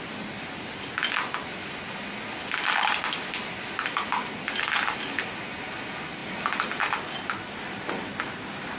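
Hop pellets tipped off a ceramic plate into a pot of wort, in several short bursts of rattling clicks as the pellets slide off the plate and drop in.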